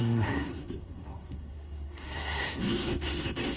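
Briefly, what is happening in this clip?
Scandi-ground Mora knife blade stroked back and forth across a wet whetstone.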